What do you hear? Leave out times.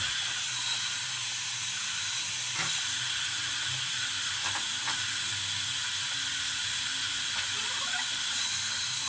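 Handheld electric heat gun blowing hot air onto a motorcycle frame's steering head.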